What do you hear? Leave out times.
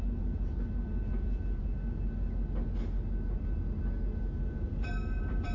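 Diesel locomotive air horn sounding a crossing signal: a long blast ending, a short one.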